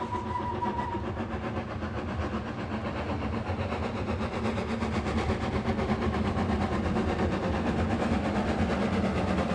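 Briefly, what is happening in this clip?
Gresley V2 2-6-2 steam locomotive 4771 'Green Arrow', a three-cylinder engine, approaching under steam, its rapid exhaust beats growing steadily louder as it draws near.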